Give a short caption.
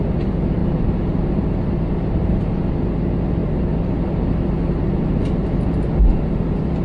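Airbus A320 cabin noise while taxiing: a steady hum from the idling jet engines and the air system.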